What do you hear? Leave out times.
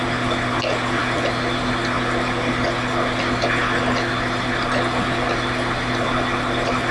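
Room tone.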